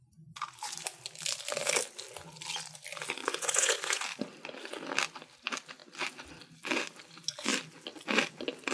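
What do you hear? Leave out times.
Crispy fried chicken skin crunching, with wet chewing, as a fried chicken drumstick is bitten and eaten.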